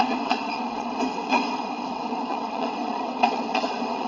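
Freight cars of a manifest train rolling past: a steady rumble of wheels on rail, broken by sharp clicks every second or so, several of them in pairs.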